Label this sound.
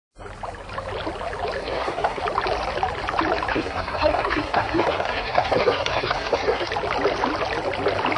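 stream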